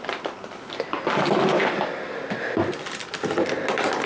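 Clear plastic parts bags crinkling and rustling as a hand sorts through them in an open cardboard kit box, with a single light knock about two-thirds of the way in.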